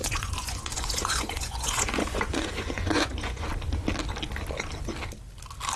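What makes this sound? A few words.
chewing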